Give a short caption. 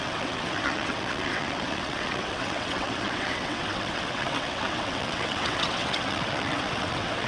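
Steady rush of a shallow, fast-flowing stream, with ducks quacking over it.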